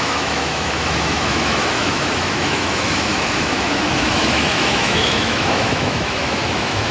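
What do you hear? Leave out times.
Hybrid-electric city bus passing close and pulling away, its drive giving a whine that glides in pitch.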